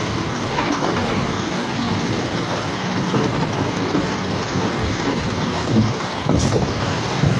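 Automated side-loader garbage truck running steadily while its hydraulic gripper arm lifts a wheeled cart, tips it into the hopper and lowers it again. A sharp metallic clank about six and a half seconds in.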